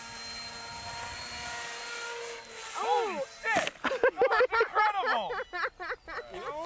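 RC plane's motor and propeller spooling up with a quickly rising whine as the plane is hand-launched, then holding a steady high whine at full throttle. About three seconds in, the plane noses into the ground: the whine cuts off with a sharp knock, and voices follow.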